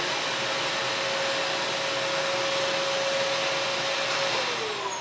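Vacuum cleaner running with a steady whine, then winding down near the end: the pitch falls and the noise drops as the motor slows.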